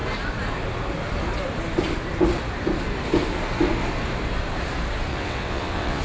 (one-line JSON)
{"title": "宜蘭市第二(南館)公有零售市場, Yilan City - Walking through the traditional market", "date": "2014-07-05 09:10:00", "description": "Walking through the traditional market, From the ground floor, To the ground floor, Then went outside outdoor market\nSony PCM D50+ Soundman OKM II", "latitude": "24.76", "longitude": "121.75", "altitude": "15", "timezone": "Asia/Taipei"}